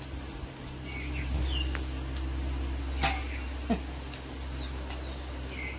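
Cricket chirping in short, high, evenly spaced pulses about twice a second, with a couple of sharp clicks about halfway through.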